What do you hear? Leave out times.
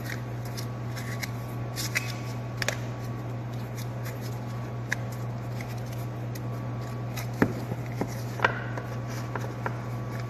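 Scattered clinks and taps of kitchen utensils and dishes on a tabletop while sambusa is being filled and the dough worked.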